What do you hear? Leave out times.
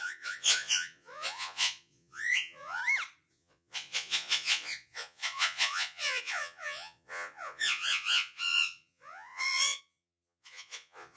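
Indian ringneck parakeet calling: quick runs of short, high-pitched notes and squawks, many gliding up or down in pitch, broken by a few brief silences.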